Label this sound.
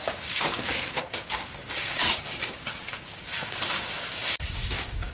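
shovel scraping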